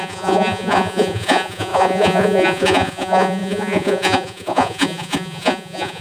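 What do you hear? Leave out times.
Metal slotted spoon knocking and scraping around a metal kadai, stirring peanuts into frying tomatoes, green chillies and onion, with the pan ringing briefly after the strikes and a light sizzle of the oil.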